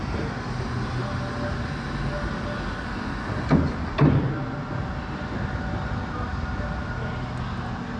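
Raymond R40TT electric reach truck's mast lowering from full height, with a steady hydraulic hum and hiss. Two sharp metallic clunks come from the mast about half a second apart, some three and a half seconds in, the second one louder.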